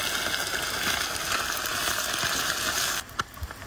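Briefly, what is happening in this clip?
Small whole fish deep-frying in hot oil in an iron wok.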